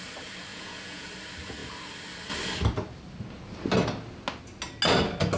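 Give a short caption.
Kitchen handling sounds at a gas hob: a saucepan and utensils knock on the stove.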